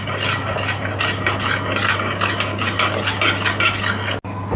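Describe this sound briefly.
Steel spoon stirring water with turmeric and salt in a small stainless steel bowl.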